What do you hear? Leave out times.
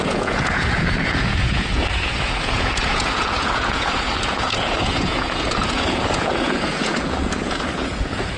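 Wind rushing over an action camera and knobby tyres rolling on a dirt trail during a fast downhill mountain bike descent, with the bike knocking and rattling over bumps.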